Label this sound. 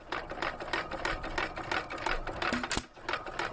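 hit-and-miss engine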